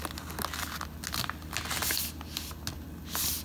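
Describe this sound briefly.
A sheet of plain paper being folded and creased by hand into a paper airplane wing: crisp rustles and small crackles.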